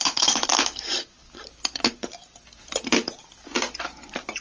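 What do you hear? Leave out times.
Close-miked eating of spicy marinated raw crab: teeth crunching and cracking the crab's claw-leg shells, with wet chewing in between.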